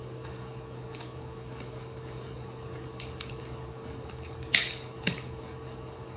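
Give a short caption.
A handful of short, sharp crackling clicks as a disposable diaper's plastic and tape tabs are handled and fastened on a baby monkey.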